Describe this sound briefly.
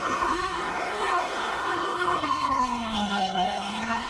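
Fire engine siren wailing.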